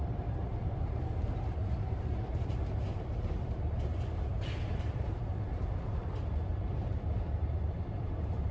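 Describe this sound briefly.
Scania N94UD OmniDekka double-decker bus under way, heard from the upper deck: a steady low drone from its diesel engine and the road, with a faint whine.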